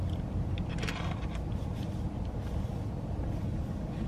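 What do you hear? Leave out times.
Steady low rumble of a car, heard from inside the cabin.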